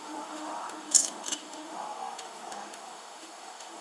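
A wrench turns a grooved steel bolt, used as a homemade thread chaser, into tight threads in a hole saw arbor. The bolt scrapes faintly as it slowly chases the threads. The wrench clicks sharply against the bolt head a few times, loudest about a second in.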